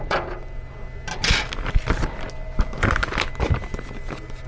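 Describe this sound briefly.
Clear plastic zip-lock parts bags rustling and crinkling as they are handled, with scattered light clicks of small plastic parts.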